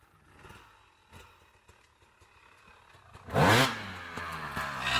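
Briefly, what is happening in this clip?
Enduro dirt-bike engines revving hard on a steep climb.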